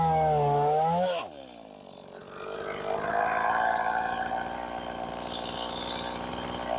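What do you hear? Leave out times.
Small two-stroke chainsaw, a Stihl MS 170, cutting into a fresh poplar stump: two bursts at full throttle.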